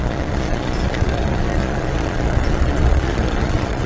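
Low, uneven rumble of wind buffeting a moving camera's microphone, with faint handling and travel noise.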